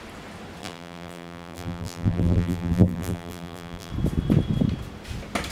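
Brush scrubbing the diesel-soaked drive chain of a Suzuki Hayabusa, in two bouts about one and a half and four seconds in, with a few light clicks of the chain and brush.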